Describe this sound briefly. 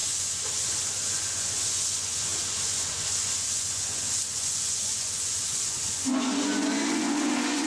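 Steam locomotive Southern Pacific 4449 hissing steadily while standing.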